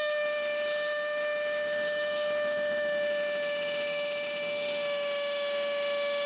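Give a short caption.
Electric motor and propeller of a Seawind RC flying boat running at steady full power on a ground run-up, a loud, steady whine. Its pitch falls slowly as the LiPo pack's voltage sags under the load.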